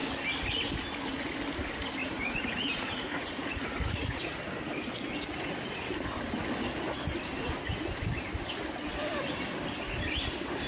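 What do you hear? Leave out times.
Wild birds chirping now and then, short scattered calls over a steady background hiss of forest ambience.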